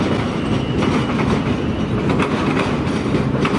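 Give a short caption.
Freight cars rolling across a steel girder bridge: a steady rumble of wheels on rail with frequent clicks and clatter as the wheels pass over joints.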